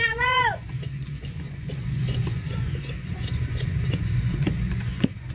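Machete blade scraping and chopping the rind off sugarcane stalks: a run of quick scrapes and knocks, one sharper knock near the end. A short high call sounds at the very start, and a low steady rumble runs underneath.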